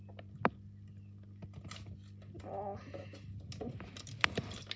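A steady low hum with a few sharp clicks and taps scattered through, and a brief murmur of a voice a little before the middle.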